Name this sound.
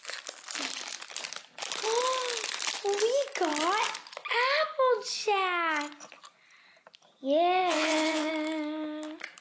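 plastic packaging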